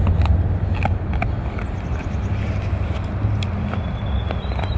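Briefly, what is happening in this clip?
Dog gnawing on a dried cow ear.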